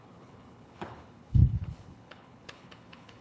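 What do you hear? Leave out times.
Chalk writing on a blackboard, heard as light, irregular clicks and taps.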